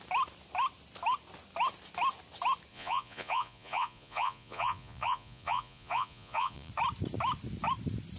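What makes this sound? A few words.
waterhen call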